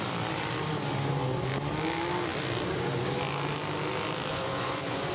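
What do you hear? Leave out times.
Motorcycle engines of a big riding group running and revving, their pitch rising and falling as they change speed.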